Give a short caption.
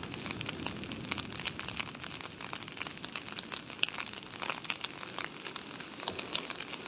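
Heavy surf breaking and washing up the shore.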